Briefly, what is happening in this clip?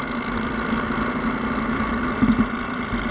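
Yamaha Ténéré motorcycle engine running at a fairly steady speed on an off-road track, with a few short sharp clicks.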